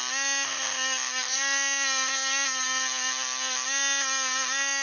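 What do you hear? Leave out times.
Small handheld rotary tool with a wire wheel running with a steady high whine, its pitch dipping briefly several times as the wire brush is pressed against the metal wheels of a Lionel 1065 toy locomotive to scour them clean.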